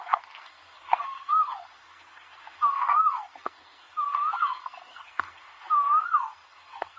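A bird repeating the same short whistled call about every second and a half, six times: a brief level note that rises and then falls away. Water sloshes and splashes in between.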